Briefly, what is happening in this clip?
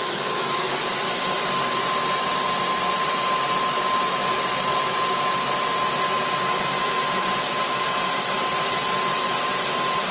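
Multi-jet brass-headed gas burner hissing steadily as its jets burn HHO gas and hexane, with the compressed air feed turned off. A thin steady whistle-like tone runs through the hiss.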